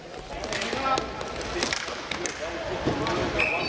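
Players and crowd shouting in an echoing indoor inline hockey rink, with a few sharp clacks of sticks and puck against the floor and boards.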